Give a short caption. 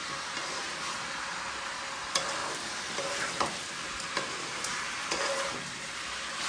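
Chicken pieces sizzling in oil in an aluminium kadai while a spatula stirs them, with scattered clicks and scrapes of the spatula against the pan.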